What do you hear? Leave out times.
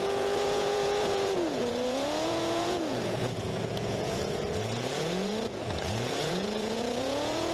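Full-size demolition derby car's engine, exhaust stacks open through the hood, revving hard.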